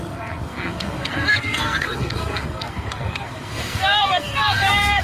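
Distant voices shouting across an open sports field, over a low wind rumble on the microphone. The calls become clearer and higher-pitched over the last second and a half.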